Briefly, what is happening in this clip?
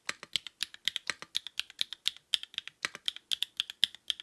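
Typing on a custom gasket-mounted Onyx mechanical keyboard with a PC plate, linear MM switches (POM top, nylon bottom, UPE stems, 53.5 g springs) and GMK Dandy keycaps.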